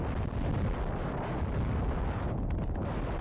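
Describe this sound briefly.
Loud, steady wind rushing and buffeting over the microphone of a camera riding on a descending high-power rocket, with the deployed recovery harness and fabric streaming in the airflow.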